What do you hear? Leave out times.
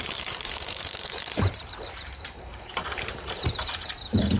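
Daiwa Crosscast 5500 spinning reels working as surf-casting rods are set out.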